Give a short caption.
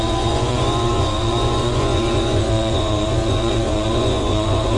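Chainsaw running and cutting into a bundle of logs held up by a machine's grab, over the steady low running of the machine's engine.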